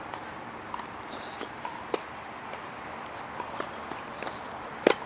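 Tennis ball and racket impacts: scattered light taps, then two sharp pops about a third of a second apart near the end.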